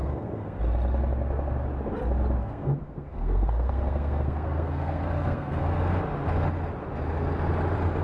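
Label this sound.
bulldozer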